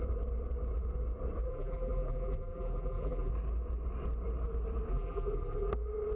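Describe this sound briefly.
Wind buffeting on the microphone of a moving bicycle's camera, a heavy low rumble, with road noise from riding through traffic. Under it runs a steady hum that slowly wavers in pitch.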